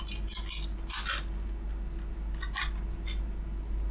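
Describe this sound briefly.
Computer keyboard keystrokes.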